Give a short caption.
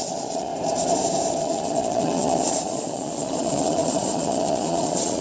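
Homemade oil burner running under a large pot, giving a steady rushing flame noise.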